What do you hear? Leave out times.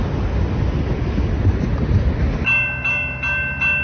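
Diesel-hauled freight train passing at speed.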